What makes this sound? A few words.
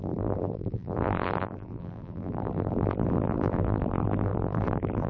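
wind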